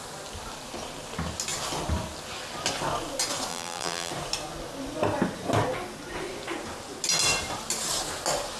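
Flat spatula stirring raw chicken mince into hot oil-fried masala in a metal kadai: irregular scrapes and knocks against the pan over a low sizzle. The loudest knocks come about seven seconds in.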